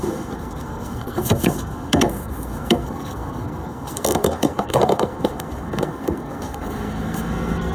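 Sharp clicks and knocks of a Ford Fiesta windshield wiper arm being handled and pushed back onto its spindle, a few single knocks and then a quick cluster of them midway. A low steady hum sets in near the end.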